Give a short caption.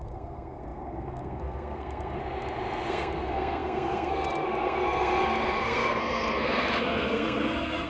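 A broad roaring noise over a low rumble.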